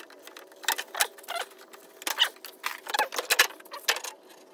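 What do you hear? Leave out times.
Plastic windshield cowl panel being worked free by hand: irregular clicking, crackling and squeaking as the plastic flexes and rubs and its clips let go.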